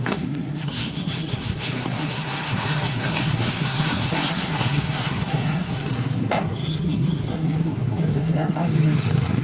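Pearl millet grain being winnowed: poured from a raised metal tray onto a heap, with a dry hiss of falling grain. A steady low hum runs underneath, and a sharp knock comes about two-thirds of the way through.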